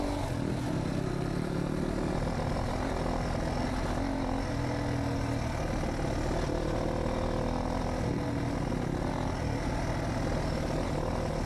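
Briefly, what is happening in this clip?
Motorcycle engine running while riding, its pitch rising and falling as the revs change, over a steady low rumble.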